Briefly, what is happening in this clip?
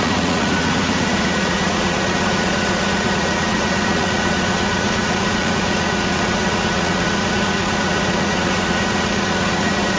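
PACCAR MX-13 inline-six turbodiesel engine idling steadily, with a steady high whine over the idle.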